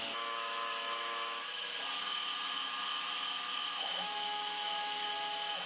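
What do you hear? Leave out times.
CNC milling machine cutting a pocket into a brass block with an end mill.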